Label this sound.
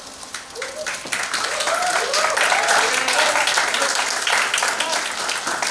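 applause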